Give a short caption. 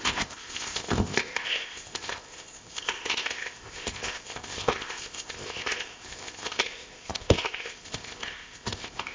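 Hands crushing and crumbling blocks of gym chalk dusted with cornstarch: continuous irregular crunching and crackling as chunks snap and grind into powder.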